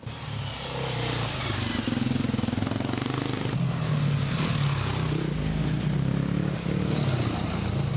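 Enduro dirt bike engines revving and easing off as the bikes ride by on a dirt track, with the revs climbing near the end.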